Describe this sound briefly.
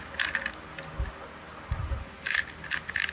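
Plastic 3x3 Rubik's cube being turned quickly by hand: a rapid run of sharp clicks and clacks as the layers snap round, in two bursts with a short pause between. This is a last-layer edge-permutation algorithm (PLL) being executed to finish the solve.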